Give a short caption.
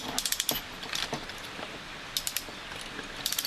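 Hand ratchet cable puller (come-along) on a steel zipline cable being worked stroke by stroke.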